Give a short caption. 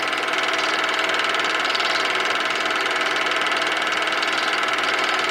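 Steady mechanical whirr of a Super 8 film projector running, unchanged throughout.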